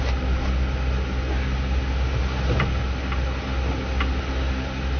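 A steady mechanical hum, with scattered faint clicks and metal taps from a hydraulic floor jack being worked, and a sharper clank near the end.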